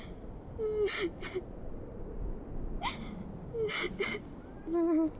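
A woman sobbing quietly: a string of short gasping breaths and whimpers, about one a second.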